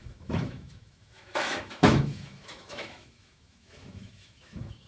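A removed Bedford truck grille bumping and knocking against the panelled wall of the lorry's box body as it is tied up with string. There are about half a dozen separate knocks, the loudest a sharp bang about two seconds in.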